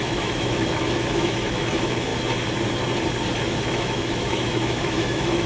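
Steady rush of running water with a low, even hum beneath it.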